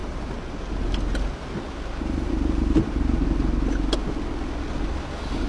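A vehicle on the move: a steady low engine and road rumble that swells and eases, with a few sharp clicks.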